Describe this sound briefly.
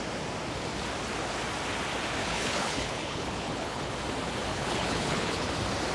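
Black Sea surf.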